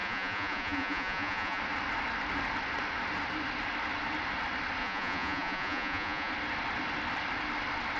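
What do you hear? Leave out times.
Steady running noise of a moving passenger train heard inside its last carriage: wheels rolling on the rails, with a steady low hum.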